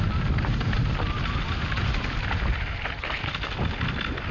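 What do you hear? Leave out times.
Wind buffeting a moving action camera's microphone as a low, steady rumble, with crunching from the dry stony dirt trail and scattered short rattling clicks throughout.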